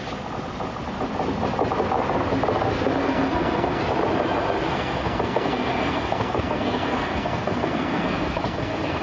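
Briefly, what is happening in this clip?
Double-deck TGV Duplex high-speed train passing over a level crossing.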